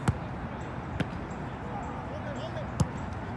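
A soccer ball kicked three times, each a sharp thud, the first and last the loudest; the last a hard strike that sends the ball toward goal.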